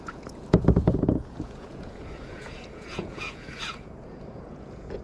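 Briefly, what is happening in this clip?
Water lapping against a plastic sit-on kayak.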